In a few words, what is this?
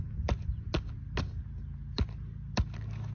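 bat on glove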